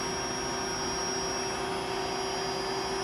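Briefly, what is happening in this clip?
Brother TC-S2A CNC drill-tap center running with a steady whir and a few constant hum tones while its table is jogged along the X axis.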